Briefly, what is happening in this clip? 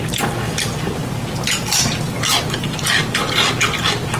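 Close-miked chewing of crisp cucumber.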